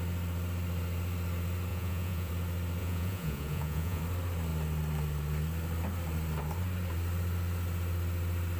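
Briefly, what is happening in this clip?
Diesel engine of a 20-tonne crawler excavator running steadily.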